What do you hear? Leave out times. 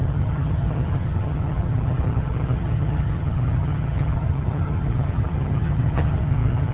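Steady low rumble of city traffic.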